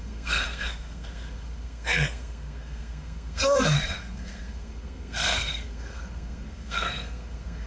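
A woman breathing hard with exertion, a forceful exhale about every a second in time with side-to-side Russian twists. About three and a half seconds in comes one louder voiced grunt that falls in pitch.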